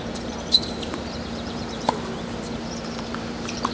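Outdoor ambience: small birds chirping in short high calls over a steady low hum, with a few sharp taps, the loudest about a second in.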